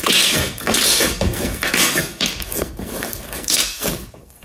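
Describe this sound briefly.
Hands squeezing, folding and stretching a large lump of slime, giving irregular wet squelches and pops.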